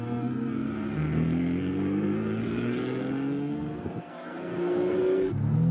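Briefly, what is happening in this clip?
Supercar engines revving and accelerating hard in turn: a Porsche 911 GT3 RS flat-six, a Lamborghini Aventador SVJ V12 and a Ferrari 360 V8. Each pulls away with its pitch climbing and dropping back at the gear changes.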